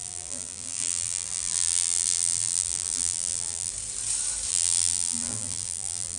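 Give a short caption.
Moong dal batter sizzling on a hot tawa as it is spread into a round with a spoon, a steady high hiss.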